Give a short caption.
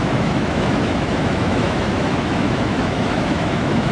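Rushing white water of a stream cascading over rocks.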